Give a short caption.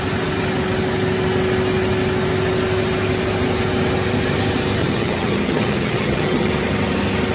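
Timesaver wide belt sander with a 20 hp motor running steadily, a constant machine hum with one clear steady tone under an even whir.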